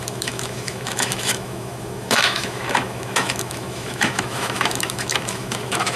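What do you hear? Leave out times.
Irregular light clicks and taps of small parts being handled inside an opened laptop: a screwdriver at the optical drive's screws, and fingers at cable connectors and the drive.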